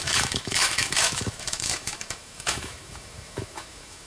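Foil wrapper of a 2018 Panini Prizm football card pack torn open and crinkled by hand: a run of short, faint rips and rustles that stops about three seconds in.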